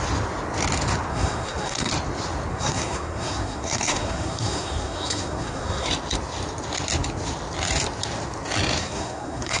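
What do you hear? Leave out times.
Knife blade shaving thin curls off a stick of wood to make a feather stick for kindling.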